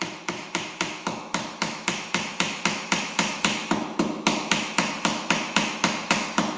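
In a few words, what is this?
hammer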